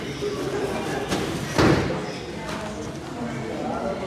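A single sharp bang about two seconds in, over a steady background of people's voices.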